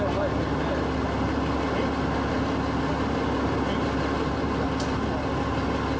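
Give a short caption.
City bus idling at the curb: a steady engine hum with street noise, and faint voices in the background.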